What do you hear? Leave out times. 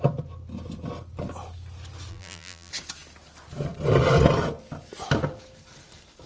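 Metal transmission internals being handled by hand: scattered clunks and scrapes as the drum and output shaft assembly are worked loose inside the 6L90E case.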